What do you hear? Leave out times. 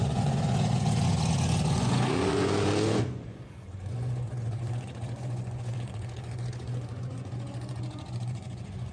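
Monster truck engine revving hard while the truck spins donuts, the revs climbing and dropping several times.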